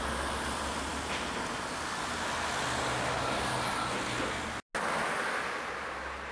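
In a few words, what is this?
traffic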